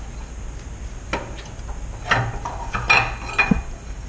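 Scattered sharp metal clinks and light scrapes as the stock camshaft of the Nissan VG33 V6 is worked out of its cylinder head. The loudest clink comes a little after three seconds in and rings briefly.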